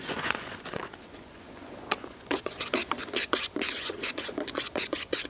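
A spoon stirring coffee in a metal camping mug, with quick clinks and scrapes against the mug's sides several times a second from about two seconds in. Before that there is a short rustle near the start and one sharp click.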